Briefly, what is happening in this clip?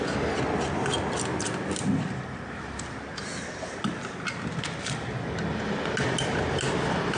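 A hand screwdriver turning the spring-loaded screws of a graphics card's X-shaped GPU mounting bracket, with rubbing and scraping of hands and tool on the metal backplate and scattered small clicks.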